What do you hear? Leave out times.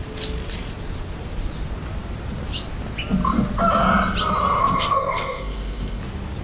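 Wild birds chirping, short high calls scattered throughout.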